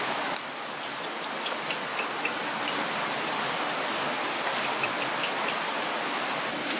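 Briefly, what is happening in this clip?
Steady rushing of a stream.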